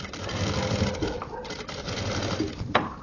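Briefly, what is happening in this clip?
Industrial flatbed sewing machine running quietly, stitching a collar band onto a kurta neckline.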